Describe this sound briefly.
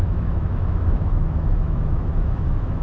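Steady low road and engine rumble heard from inside the cabin of a moving car.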